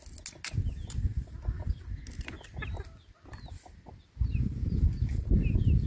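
Low wind rumble on the microphone in the open, with two sharp clicks about half a second in and short, faint high chirps of birds scattered throughout.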